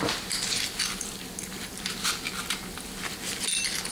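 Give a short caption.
Light metallic clicks and clinks of a bolt and hand tools against the cast valve body of a 700R4 transmission as the valve body's center bolt is started and snugged down.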